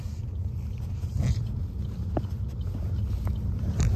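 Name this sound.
car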